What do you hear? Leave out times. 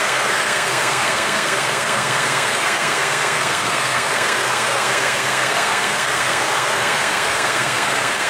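Hot-air rework gun blowing a steady hiss onto a phone circuit board while it desolders a capacitor beside the battery connector to clear a short circuit.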